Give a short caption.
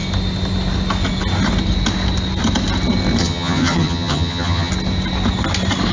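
Cardboard display box being assembled by hand: its panels handled and folded, giving scattered taps, knocks and scrapes, over a faint steady high whine.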